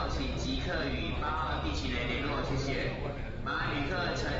In the airport departure lounge, Waiting for a flight passengers, Zoom H6 + Soundman OKM II
Taipei City, Taiwan